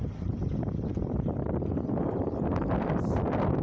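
A car rolling slowly over broken asphalt and loose grit, making a rough tyre rumble with crackling, while wind buffets the microphone. The noise grows gradually louder.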